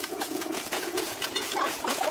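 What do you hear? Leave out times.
A hand hoe scraping and chopping into dry leaf litter, roots and soil, in a run of short, crunchy, irregular strokes.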